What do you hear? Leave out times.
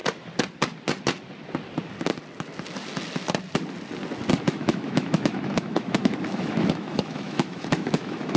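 Professional fireworks display.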